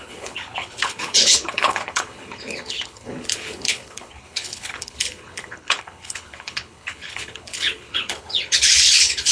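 Plastic spaghetti sauce pouch crinkling and crackling in the hands as the sauce is squeezed out into the pan, in irregular clicks. About eight and a half seconds in comes a louder hissing, scraping stretch as a wooden spoon starts stirring the sauce in the pan.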